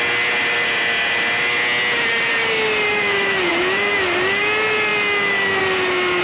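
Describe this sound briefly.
Racing sportbike engine held at high revs, its pitch rising and falling smoothly as the bike speeds up and slows through the course.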